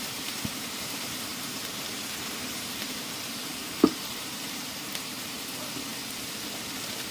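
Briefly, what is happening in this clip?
Beef burger patties sizzling on an electric griddle: a steady frying hiss, with a few sharp clicks scattered through it.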